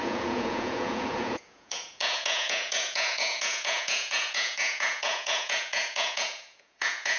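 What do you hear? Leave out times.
Ball-peen hammer striking a steel disc on a homemade metal stump dishing anvil, dishing the disc.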